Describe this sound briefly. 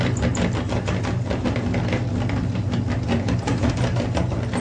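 Motor-driven metal meat grinder running steadily with a constant low hum, its auger crunching sticks of coloured chalk and pushing them out as powder.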